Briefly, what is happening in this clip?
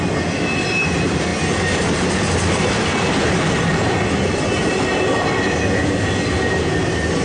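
Freight cars of a Norfolk Southern intermodal train rolling steadily past: continuous steel-wheel-on-rail noise, with thin high wheel squeals now and then.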